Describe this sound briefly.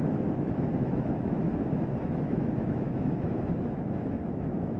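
Kawasaki Vulcan S 650's parallel-twin engine running steadily at highway cruising speed, with road and wind noise.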